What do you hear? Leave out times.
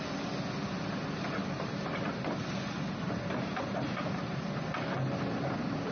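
Kobelco hydraulic excavator's diesel engine running steadily as it digs and swings its bucket, with a handful of sharp clanks and knocks.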